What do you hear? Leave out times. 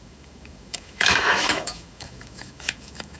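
Small metal parts of a Shimano Calcutta Conquest 400 baitcasting reel clicking, tapping and knocking as the reel is put back together with a screwdriver.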